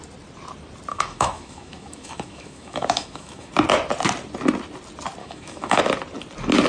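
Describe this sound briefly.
Crunchy bites and chewing of a white chalk block coated in green clay: a long irregular run of sharp crunches with softer chewing between them.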